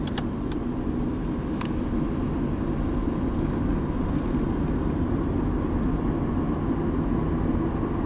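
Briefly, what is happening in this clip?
Westbound St. Lawrence & Atlantic freight train rolling by, a steady low rumble that slowly grows louder.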